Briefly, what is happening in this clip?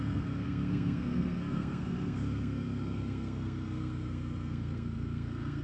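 Ducati 1098S sport bike's L-twin engine running under way.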